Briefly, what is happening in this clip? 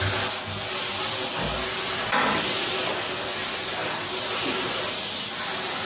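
Board duster rubbing across a chalkboard, wiping off chalk in a steady scrubbing.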